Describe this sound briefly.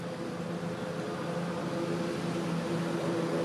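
A motor engine running steadily, a low droning hum that slowly grows louder.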